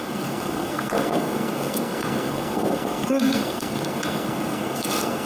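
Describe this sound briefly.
Metal cutlery clinking and tapping on ceramic plates while people eat.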